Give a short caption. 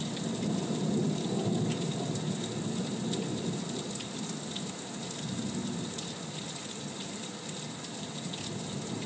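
Heavy thunderstorm rain pouring steadily.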